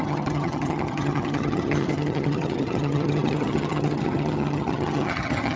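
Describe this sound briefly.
Single-cylinder diesel engine of a two-wheel power tiller running with a steady, rapid firing rhythm.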